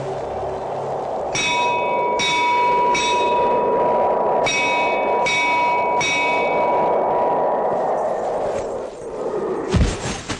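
Temple bell struck six times, in two groups of three, over a steady held tone and a rushing hiss, as a film soundtrack effect. A single sharp knock comes near the end, then the sound falls away.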